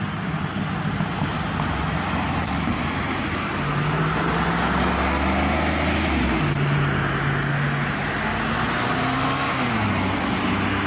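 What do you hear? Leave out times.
Car engine and road noise heard from inside a moving car, the engine note drifting up and down in pitch as the car speeds up and slows.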